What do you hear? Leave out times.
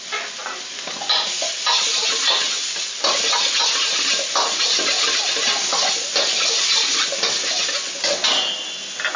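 Steel wok ladle scraping and knocking around a steel wok as chopped scallions, garlic and ginger sizzle in hot oil over a gas burner.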